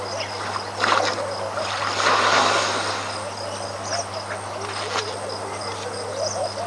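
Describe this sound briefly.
Outdoor bush ambience of many birds chirping and calling, with a steady high insect ticking underneath.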